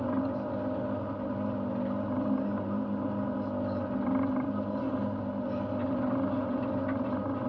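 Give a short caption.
Boat's Yamaha outboard engine running steadily.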